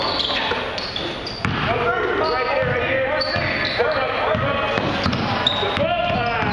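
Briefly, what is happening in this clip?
A basketball bouncing on a hardwood gym floor, with many short thuds, under overlapping voices of players and spectators that run throughout in a large gym.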